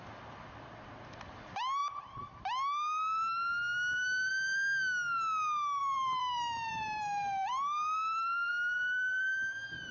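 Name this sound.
siren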